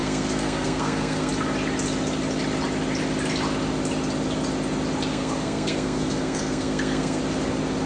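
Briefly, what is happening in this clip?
Reverse-osmosis water purifier running with a steady low pump hum, while water trickles and drips from its outlet tubes into the drinking-water and drain jugs in small irregular ticks.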